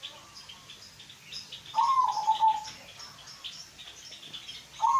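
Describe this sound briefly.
Local zebra dove (perkutut) cooing in its cage.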